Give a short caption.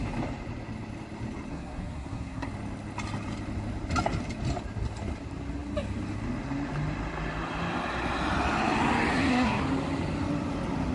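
Automated side-loader garbage truck with its diesel engine running while the hydraulic arm empties a recycling bin into the hopper.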